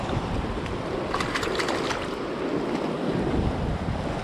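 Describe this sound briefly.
Sea surf washing over and breaking on shore rocks, a steady rush, with wind buffeting the microphone. A few brief knocks are heard over it.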